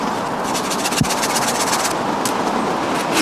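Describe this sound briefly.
Hand pruning saw cutting through a branch.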